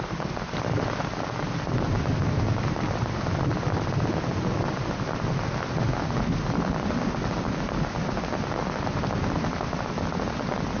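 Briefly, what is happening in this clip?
Thunderstorm: heavy rain falling steadily.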